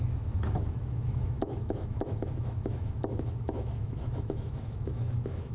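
Pen writing on a whiteboard: a wavering high squeak in the first two seconds, then a run of short clicks and taps as letters are written, over a steady low hum.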